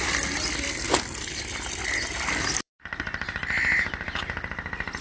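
Water splashing and dripping as wet laundry is wrung out over a bucket. After an abrupt break, a fast, even pulsing of several beats a second, like a distant machine running.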